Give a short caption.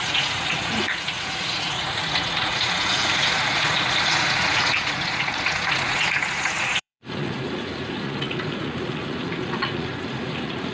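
Battered banana pieces deep-frying in hot oil in a frying pan: steady sizzling with frequent sharp pops and clicks.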